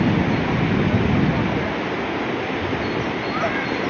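Outdoor ambience: a low rumble, typical of wind on a phone's microphone, strongest in the first two seconds and then easing, with faint voices in the background.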